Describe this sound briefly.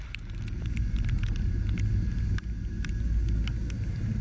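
Wind buffeting the camera microphone in a heavy low rumble on a boat running through rough seas, with scattered sharp clicks of sea spray hitting the camera housing.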